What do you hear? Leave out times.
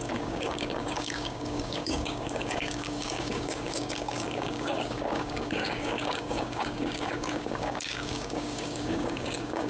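Close-miked chewing of chewy Chinese glass noodles and beef brisket in spicy sauce, with many short wet mouth clicks and smacks throughout.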